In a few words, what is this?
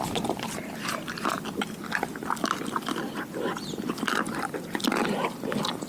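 dog chewing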